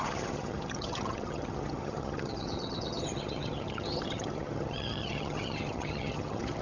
Croatia, Simuni Beach - Simuni Beach
deserted beach on a sunny windless morning. as the water gently touches the shoreline, a ship passes by at a 400 meter distance. WLD